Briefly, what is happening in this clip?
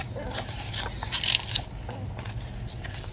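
Pages of a paperback picture book being turned and handled: faint paper rustles and light taps.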